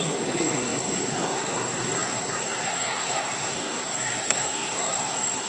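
Steady outdoor background noise with a thin, high-pitched steady whine. A single sharp click comes about four and a half seconds in.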